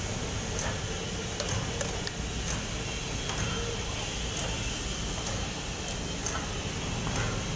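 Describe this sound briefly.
Semi-automatic tube filling and sealing machine running.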